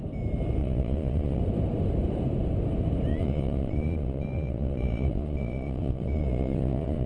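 Paragliding variometer beeping in a steady series of short tones that sag slightly in pitch, the beeps stopping near the end, over heavy wind rumble on the microphone. The beeping is the vario's climb signal.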